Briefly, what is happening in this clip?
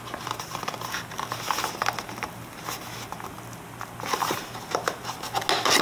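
Thin cardboard box being pried and slid open by hand: scraping and rustling of card against card.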